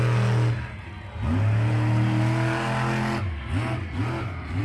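Monster truck engine revving hard: held high at the start, dropping back about a second in, held high again for nearly two seconds, then a quick run of about four short throttle blips near the end.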